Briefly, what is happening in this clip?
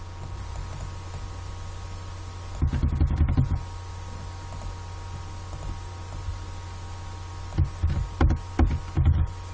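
Several bursts of computer keyboard typing and clicks, heard as quick dull thumps, over a steady electrical mains hum.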